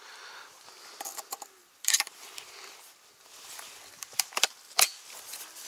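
Sharp metallic clicks and clacks from handling the action of an MP-155 semi-automatic shotgun, coming in a few bunches with the loudest about two and five seconds in.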